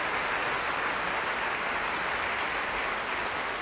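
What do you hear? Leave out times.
A last piano note dies away.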